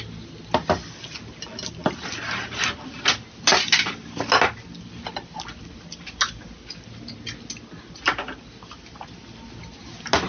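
Cutlery clinking and scraping on plates and food boxes: a scatter of separate short clicks and knocks, the loudest a little before the middle and a close pair near the end.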